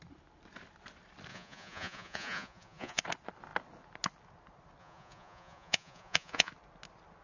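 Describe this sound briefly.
Split-firewood campfire crackling and popping in a steel fire ring.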